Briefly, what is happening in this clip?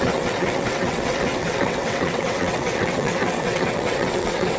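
Small horizontal steam engine running under steam: a rapid, even beat of exhaust chuffs going up the boiler stack, over a steady hiss of steam.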